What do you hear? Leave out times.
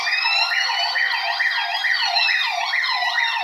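Several emergency vehicle sirens sounding together, a fast yelp over slower rising and falling wails, played back through a TV speaker.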